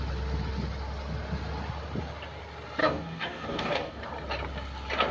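Kobelco SK07 hydraulic excavator's diesel engine running steadily as its bucket digs through mud and piled plant debris. Several sharp cracks and knocks sound over it, the loudest about halfway through and another near the end.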